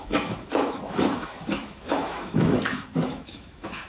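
Close-up chewing of raw cucumber: a run of irregular crisp crunches, two or three a second.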